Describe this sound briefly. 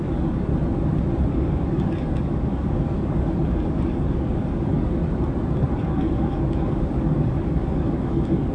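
Airliner cabin noise in cruise: a steady rush of engine and airflow noise, heaviest in the low end, with faint steady hums in it.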